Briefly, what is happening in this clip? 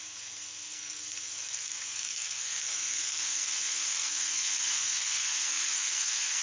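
KATO E231-500 Yamanote Line model train running past on curved viaduct track.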